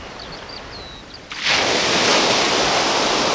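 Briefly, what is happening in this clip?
Surf breaking on a beach: waves swell and wash back in long surges, with wind on the microphone.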